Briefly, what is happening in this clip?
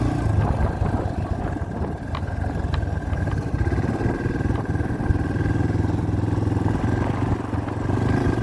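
Yamaha dirt bike engine running under the rider.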